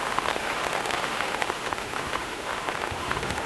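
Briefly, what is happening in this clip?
A brief shower of hailstones falling and hissing as a dense crackle of small ticks. Over it.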